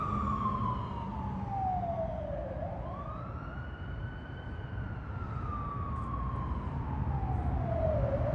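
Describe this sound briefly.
Fire engine siren wailing as the engine pulls away. Each cycle climbs quickly.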